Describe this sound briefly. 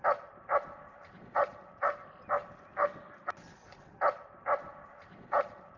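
A dog barking repeatedly.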